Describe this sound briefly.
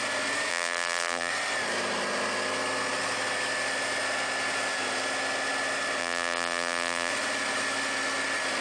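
Heavy off-road trial truck's diesel engine labouring under load as it crawls up a steep dirt slope, its note repeatedly rising as the throttle is opened and falling back. A steady high whine runs under it.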